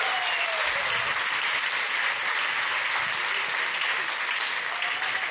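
Audience applauding, loudest at the start and slowly dying down.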